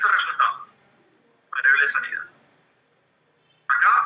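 Speech only: a voice in two short phrases, with complete silence between them.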